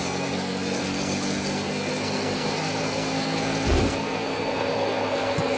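A small motor running steadily at an even pitch, with one loud low thump about four seconds in.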